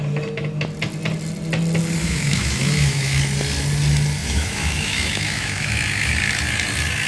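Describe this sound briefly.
Tillig TT-scale ČD Cargo class 742 model diesel locomotive running along the track: a steady mechanical whirr from its small motor and gears, with scattered clicks from the wheels on the rails.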